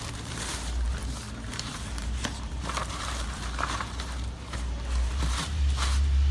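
Thin plastic freezer bag crinkling and rustling in irregular bursts as it is handled and a sheet of paper is slid inside it, over a steady low hum that grows louder near the end.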